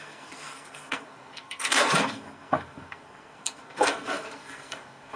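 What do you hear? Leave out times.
A cat scrabbling and climbing on a cloth curtain beside a computer case: several short bursts of rustling and scraping, with a few sharp clicks between them.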